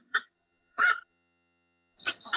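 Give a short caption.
Black-crowned night heron calls.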